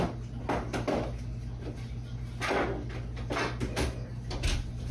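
Kitchen clatter: a string of sharp knocks and clicks, about eight in five seconds, as containers and a cupboard are handled while a seasoning jar is fetched. A steady low hum runs underneath.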